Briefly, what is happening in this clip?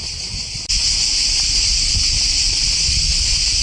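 Chorus of cicadas in a Mediterranean pine forest: a steady, high, shrill hiss that keeps going throughout, its level jumping up and down at a few cuts. Under it is a low rumble.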